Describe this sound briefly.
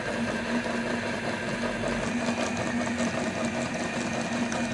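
Electric meat grinder motor running steadily with a constant hum, crunching mini Oreo cookies through its grinding plate.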